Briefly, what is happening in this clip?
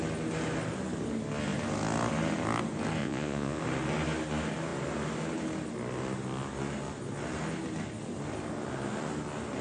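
Several motorcycle engines running at once, their pitches wandering slightly up and down and overlapping into a steady drone.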